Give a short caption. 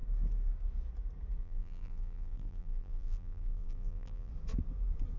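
Car driving, a steady low rumble of engine and tyres heard from inside the cabin, with a few sharp clicks or knocks.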